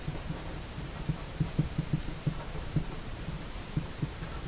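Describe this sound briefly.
Felt-tip marker writing on paper laid on a desk, heard as soft, irregular low knocks and scrapes. Under it runs a steady low hum whose loudness pulses rapidly.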